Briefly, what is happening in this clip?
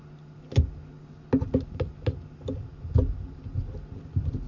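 Chopsticks clicking and knocking against a plastic takeout tray and a glass bowl while sticky, cheese-covered rice cakes are moved between them.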